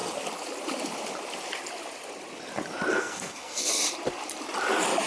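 Gentle lapping of lake water against shoreline rocks, with a brief splash about three and a half seconds in.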